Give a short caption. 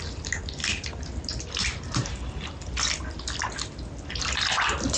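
Hands breaking apart fresh wide rice noodles in a bowl of water: faint, scattered small splashes and drips.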